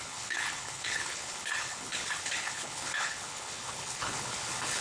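Julienne vegetables sizzling in a stainless-steel sauté pan while a metal turner stirs them, clinking and scraping against the pan at irregular intervals over a steady hiss.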